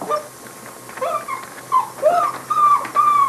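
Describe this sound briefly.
Basset hound puppies whining.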